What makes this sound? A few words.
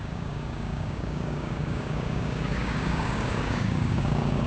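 vehicle engine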